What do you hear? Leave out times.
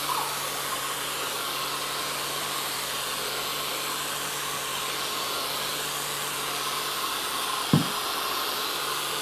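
Electric plant mister spraying continuously: a steady hiss of fine mist over a low, even hum.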